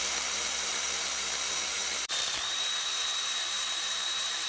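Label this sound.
power tool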